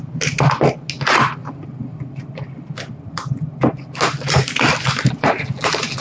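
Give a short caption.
Hockey card pack wrappers crackling and crinkling as packs are torn open and handled.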